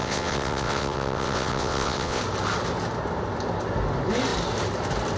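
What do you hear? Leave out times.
Beef strips sizzling in a hot frying pan over a steady low hum.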